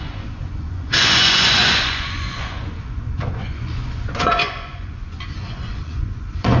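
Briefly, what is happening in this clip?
Metal transfer case parts being handled and set down on a metal workbench, giving a few sharp clanks and knocks.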